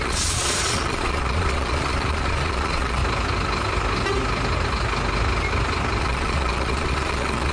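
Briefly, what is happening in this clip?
A fire engine's diesel engine idling steadily.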